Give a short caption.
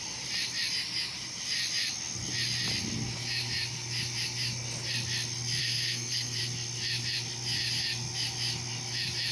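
Night insect chorus of crickets chirping in rapid, regular pulses.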